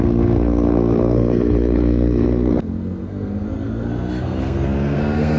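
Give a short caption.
Bajaj Pulsar NS160's single-cylinder engine through an aftermarket SC Project full-system exhaust, running steadily close at the tailpipe.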